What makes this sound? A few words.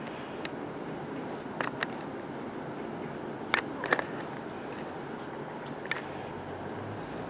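ambient noise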